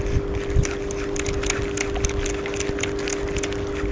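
Wind rumbling on the microphone over a steady two-tone hum, with scattered light ticks throughout.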